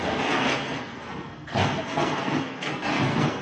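Heavy machinery running with a dense rumble and irregular clanks and knocks, the loudest about one and a half seconds in.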